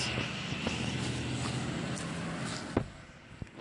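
Garbage truck engine running as the truck drives by, a steady low rumble that drops away about three seconds in. A few sharp knocks follow.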